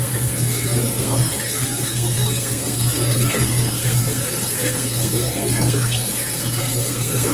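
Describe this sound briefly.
Samsung top-load washing machine filling: a stream of water pours from the inlet into the drum and splashes onto the clothes, a steady rush with a constant low hum underneath.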